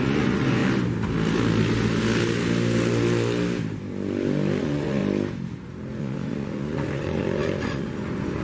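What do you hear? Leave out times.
Loaded mineral hopper wagons of a freight train rolling past at close range: a continuous rumble and clatter of steel wheels on the rails.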